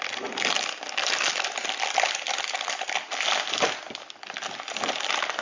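Clear plastic bag crinkling and rustling as it is pulled open and worked off a boxed battery charger during unwrapping.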